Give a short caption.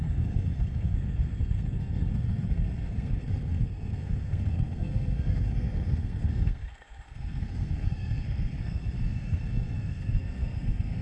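Steady low rumble and clatter of a large-scale garden model railway wagon's wheels rolling over the track, heard through a camera riding on the wagon itself.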